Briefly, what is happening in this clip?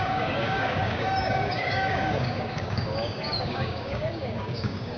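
A basketball being dribbled on a hardwood gym floor during a game, with indistinct shouting and talking from players and spectators, echoing in a large gym.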